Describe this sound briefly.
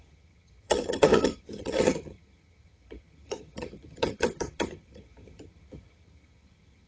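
Clicks, knocks and rattling of the Sanitaire upright vacuum's handle tube and fittings being handled and fitted by hand during assembly.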